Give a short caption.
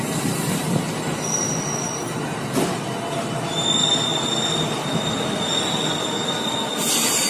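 Passenger train coaches running past on the rails: a steady noise of wheels on track.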